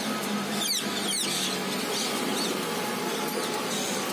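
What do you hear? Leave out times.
Rose-ringed parakeets giving short, sharp high calls in scattered bursts, over a steady background hum.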